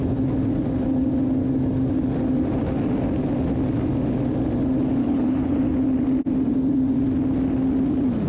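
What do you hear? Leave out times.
Radio-control model airplane's engine turning a 12-inch propeller, heard from a camera on the plane. After a few clicks.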